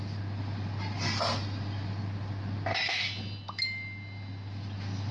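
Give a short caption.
Metal clinks from a wok and a pot lid on a gas stove, each clink ringing briefly at the same pitch.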